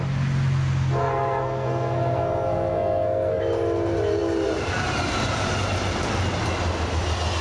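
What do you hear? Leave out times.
Amtrak Auto Train's locomotive horn sounding a multi-note chord for the grade crossing, in blasts with a brief break.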